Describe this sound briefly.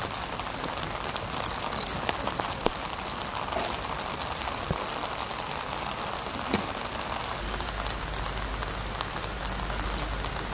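A steady crackling hiss with many fine ticks.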